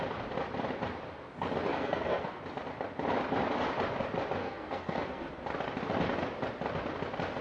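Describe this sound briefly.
Fireworks display going off in a dense, continuous barrage of crackles and bangs.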